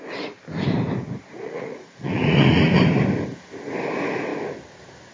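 A woman's audible, heavy breathing picked up close on a headset microphone during a vinyasa flow: a run of about five breaths, the longest and loudest about two and a half seconds in. It dies away shortly before the end.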